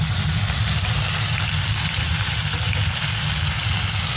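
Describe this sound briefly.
Beef burgers and sliced onions sizzling steadily in a frying pan on a wood-burning stove, with a low steady rumble underneath and a few faint crackles.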